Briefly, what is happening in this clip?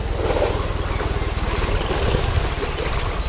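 Steady high-pitched drone of insects, with soft sloshing of mud as a carabao (water buffalo) shifts and rolls in its wallow.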